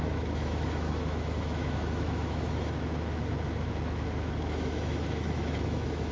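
Borewell drilling rig running steadily with a heavy low engine hum, over a continuous rush of compressed air blowing water up out of the borehole: the bore has struck water.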